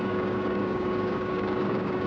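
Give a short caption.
Steady drone of a helicopter's engine and rotor heard from inside the aircraft.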